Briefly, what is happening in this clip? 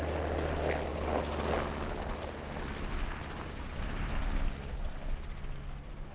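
F-35 fighter jet and P-51 Mustang flying past together, their engine noise sweeping down in pitch as they pass.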